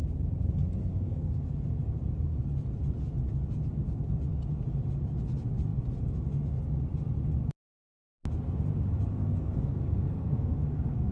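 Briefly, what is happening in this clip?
Road noise heard inside a moving car: a steady low rumble of tyres and engine.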